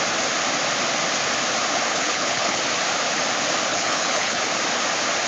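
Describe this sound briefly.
River rapids rushing steadily over rocks after a rain, an even, unbroken water noise.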